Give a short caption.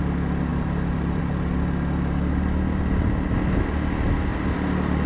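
Royal Alloy GT150 scooter's 150cc single-cylinder engine running under way.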